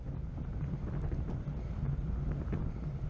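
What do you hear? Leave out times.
Heavy wind rumble on the microphone of a camera riding at race speed with a bicycle pack, steady throughout, with occasional faint clicks.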